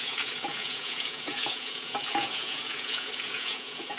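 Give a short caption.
Steamed rice muthiya pieces sizzling in hot oil tempered with mustard, cumin and sesame seeds in a kadhai while a spatula tosses them, with scattered clicks of the spatula against the pan. The sizzle fades slowly.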